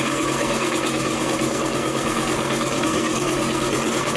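Small electric home candyfloss machine running, its motor spinning the sugar head with a constant hum and a fast, even flutter.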